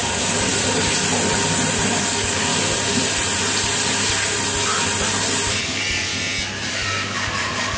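Tap water running steadily into a ceramic bathroom washbasin while hands are rubbed under the stream. The water sound stops about five and a half seconds in, and a quieter background takes over.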